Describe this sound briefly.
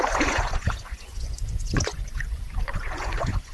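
Canoe paddle strokes: irregular swishing splashes as the paddle dips and pulls through the water, over a low rumble of wind on the phone's microphone.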